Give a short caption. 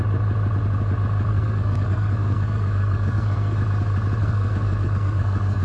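1978 John Deere Liquifire snowmobile's two-stroke engine running steadily under way.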